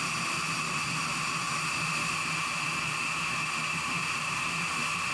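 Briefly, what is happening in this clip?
CNC router spindle running at high speed with a steady high whine while a small tapered carving bit mills a relief into wood, a continuous cutting noise. The tone shifts slightly a few times.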